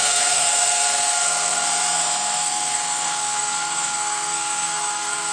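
Two Blade 130X electric RC helicopters flying, their motors and rotors making a steady high whine that slowly gets a little quieter.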